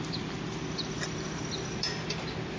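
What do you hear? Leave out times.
Scattered light clicks and brief metallic clinks from two pit bulls' collars and tags as they move and play, over a faint steady hum.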